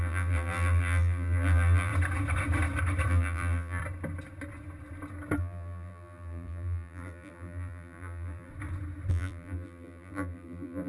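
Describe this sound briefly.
Crab fishing vessel's engine running with a steady low drone.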